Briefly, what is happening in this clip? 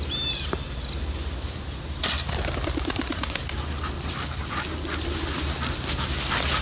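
Young Small Münsterländer pointer panting, with a few short high chirps now and then.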